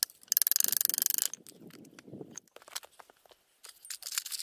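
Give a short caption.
Wooden boards and stakes being handled and fitted together while a sawhorse is built: scattered knocks, taps and clicks.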